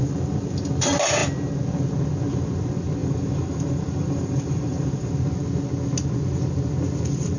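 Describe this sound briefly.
Steady low kitchen hum while oil heats in a kadai.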